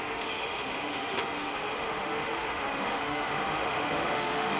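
Vehicle engine and road noise heard inside the cab of the moving dashcam vehicle: a steady running drone with faint ticks, getting slightly louder toward the end.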